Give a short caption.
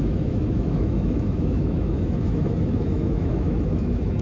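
Airbus A321's CFM56 jet engines at takeoff thrust, heard inside the cabin over the wing: a loud, steady rumble through the takeoff roll and lift-off.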